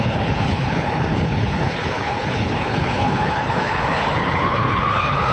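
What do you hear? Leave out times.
Boeing 757's twin jet engines spooling up for takeoff.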